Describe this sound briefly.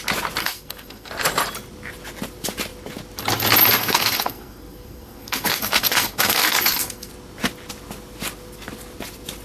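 Metal clanks and clinks of a chrome front axle with its spindles and tie rod being lifted off a hot rod and handled onto a wheeled dolly on a concrete floor.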